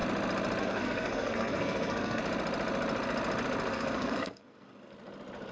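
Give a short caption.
A fishing boat's engine running steadily while the boat is under way.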